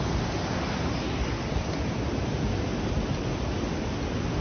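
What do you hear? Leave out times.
Steady rushing of a rocky mountain river's rapids, an even wash of water noise that holds without a break.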